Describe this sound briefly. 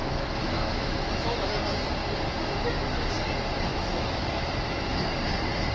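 Steady running noise of a Kintetsu Nagoya Line commuter train heard from inside the carriage while it travels between stations: a continuous low rumble with a faint steady hum and a few scattered light clicks.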